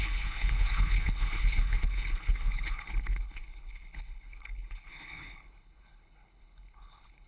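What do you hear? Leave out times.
Wind buffeting a helmet camera's microphone while riding a downhill mountain bike fast on a dirt trail, with tyre and bike rattle over the ground and a few sharp knocks from bumps.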